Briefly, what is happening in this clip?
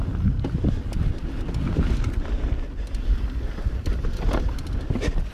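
Mountain bike descending a dirt singletrack: wind buffeting the microphone and tyres rumbling over the trail, with frequent sharp clicks and knocks as the bike rattles over bumps and roots.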